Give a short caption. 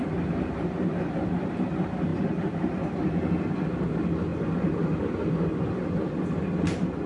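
LG front-loading washing machine washing: the drum turns a load of clothes through soapy water with a steady, low rumble and sloshing.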